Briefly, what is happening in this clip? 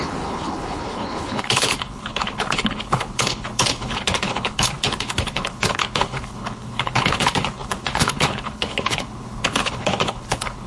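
Typing on a computer keyboard in two long bursts of rapid, irregular keystrokes, with two short beeps in the pause between them.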